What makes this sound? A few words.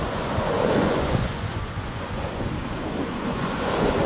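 ocean waves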